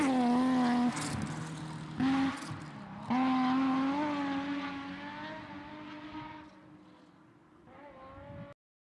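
Rally car engine at high revs as the car passes and pulls away, its note breaking off briefly twice (lifts or gear changes) and climbing again each time. The sound then fades into the distance and cuts off suddenly near the end.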